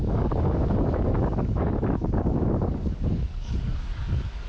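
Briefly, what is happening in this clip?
A car driving slowly, its rumble mixed with wind buffeting the microphone.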